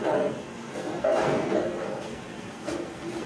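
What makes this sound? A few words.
bowling ball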